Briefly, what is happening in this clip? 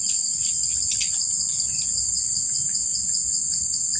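A steady, high-pitched chorus of insects droning without a break.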